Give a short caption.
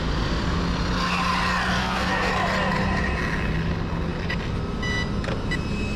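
HongNor X3GT 1/8-scale 8S electric RC car racing past on a speed run. Its motor whine sweeps down in pitch as it passes.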